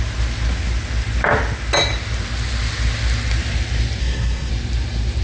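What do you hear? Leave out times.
Browned ground beef sizzling steadily in a cast iron skillet.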